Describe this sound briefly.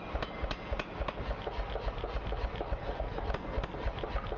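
Forging a hot steel parang blade: hand hammer blows ringing on the anvil.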